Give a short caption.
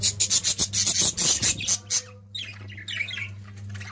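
Budgerigars calling in a colony.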